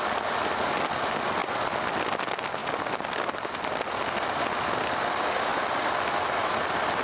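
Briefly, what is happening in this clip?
Open-cockpit Stearman PT-13 biplane in flight: its Lycoming R-680 radial engine and propeller running steadily under a heavy, constant rush of wind on the microphone.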